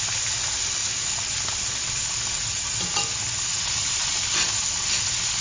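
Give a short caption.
Thin slices of beef sizzling in a hot cast-iron skillet alongside a fried egg, mushrooms and bell pepper strips: a steady frying hiss with scattered pops and spits.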